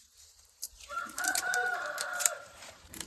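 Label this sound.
rooster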